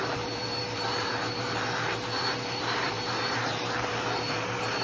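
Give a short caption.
Vacuum cleaner running steadily with a constant motor whine while its hose nozzle is drawn over fabric sofa cushions and into the gaps between them.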